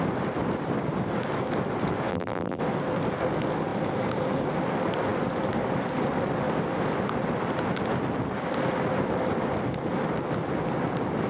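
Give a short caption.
Steady wind noise buffeting the microphone while riding a bicycle in the rain, with a faint constant hum underneath.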